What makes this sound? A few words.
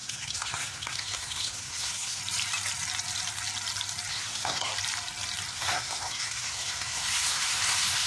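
frying food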